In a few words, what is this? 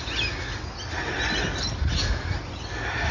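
corella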